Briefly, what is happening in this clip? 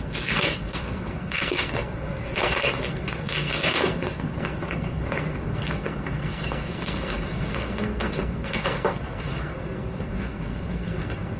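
Plastic wrapping crinkling and rustling in bursts as a tablet keyboard cover is handled and unwrapped, with scattered clicks and taps from the cover.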